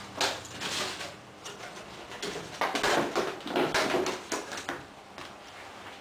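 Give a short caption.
Thin PVC drop-ceiling tile handled and flexed by hand.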